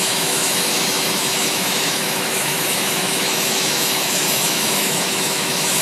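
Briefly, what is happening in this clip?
Steady rushing of a ring of gas burner jets firing around a glass-blowing mold, with a steady hum underneath.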